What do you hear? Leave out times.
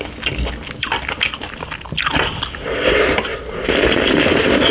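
Close-miked eating sounds: chewing and crunching of yellow pickled radish (danmuji) with spicy stir-fried jjamppong noodles and rice, thick with wet mouth clicks.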